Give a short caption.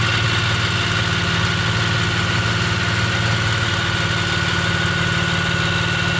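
Juki sewing machine stitching a hem into a length of cloth.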